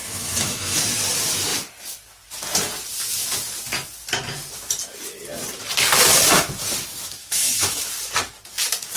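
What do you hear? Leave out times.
Handling noise from a large cardboard shipping box being unpacked.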